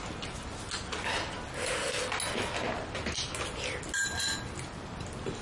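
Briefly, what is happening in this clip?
Metal spoon and fork clinking and scraping against a ceramic plate and bowl while eating.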